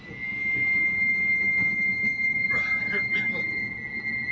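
Tram wheels squealing on the rails: one steady high-pitched squeal that sets in about half a second in and holds, over the low rumble of the tram running.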